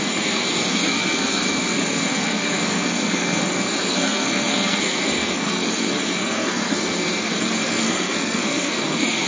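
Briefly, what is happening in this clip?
Robot vacuum cleaner running, its suction fan making a steady, even whirring hiss with a faint high whine.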